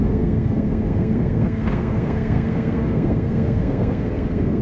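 Motorcycle cruising at a steady speed on a highway: heavy wind buffeting on the microphone over the engine's steady hum, with a brief click about two seconds in.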